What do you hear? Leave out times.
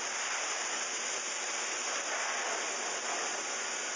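Electric horse grooming vacuum-blower running steadily, air rushing through its hose and nozzle as it is drawn over a horse's coat.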